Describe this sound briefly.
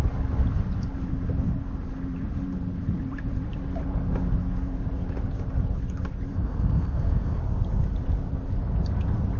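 Wind rumbling hard on the microphone aboard a bass boat, with a faint steady hum from the boat's electric trolling motor underneath.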